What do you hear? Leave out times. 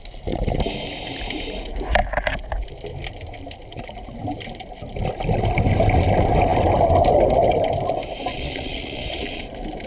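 Scuba diver breathing through a regulator underwater: a short hiss on each inhale.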